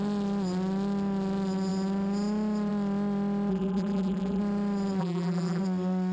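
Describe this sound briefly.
Small quadcopter's four Sunny Sky 2216 brushless motors and propellers running, heard loud from on board as a steady whine. The pitch wavers and briefly dips and swings up a few times as the throttle changes.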